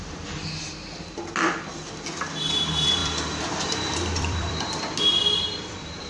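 A steel ladle stirring and scraping around a stainless-steel saucepan of milky vermicelli-and-sago payasam, with a sharp metal clink about one and a half seconds in and two short squeaky scrapes later on.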